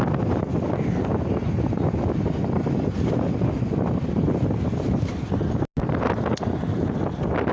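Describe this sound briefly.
Wind buffeting a phone's microphone at an open window of a moving bus, over the rumble of the bus and its tyres on the road.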